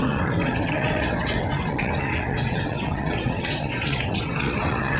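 Steady sound of water over a rain-flooded street, an even wash of noise with no distinct single events.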